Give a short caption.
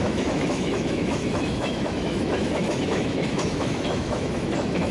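Freight cars rolling past with a steady clatter of wheels over the rail joints.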